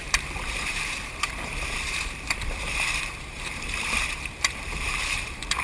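Dragon boat paddles stroking through the water in an even rhythm of about one stroke a second, each stroke bringing a swell of splashing and rushing water and a sharp click.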